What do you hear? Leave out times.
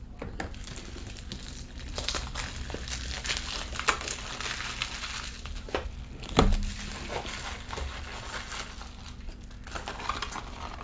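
Packaging of trading-card hobby boxes crinkling and tearing as it is unwrapped and opened by hand, with scattered sharp taps and knocks.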